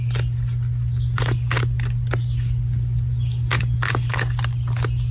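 Tarot cards being shuffled and handled: irregular light clicks and snaps of the cards, one sharper snap about one and a half seconds in, over a steady low hum.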